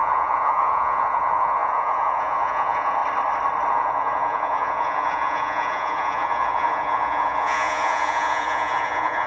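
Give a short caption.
Sound-equipped ScaleTrains model of a CSX ES44AH, its decoder playing a GE GEVO diesel engine sound.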